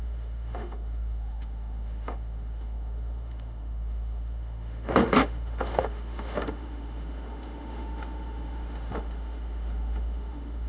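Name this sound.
knocking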